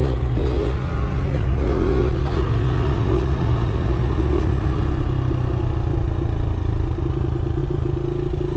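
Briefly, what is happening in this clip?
Pit bike's small single-cylinder engine running while riding.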